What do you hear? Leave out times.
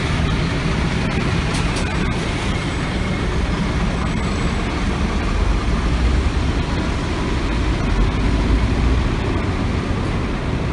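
Diesel city bus engines running in a bus terminal, with a steady low rumble.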